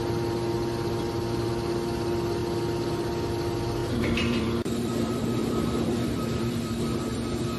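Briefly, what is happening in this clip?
Hydraulic power unit of a heavy-duty scrap metal baler running with a steady hum.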